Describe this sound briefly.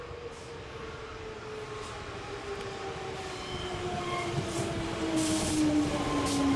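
Sanyo Electric Railway electric trains running into a station.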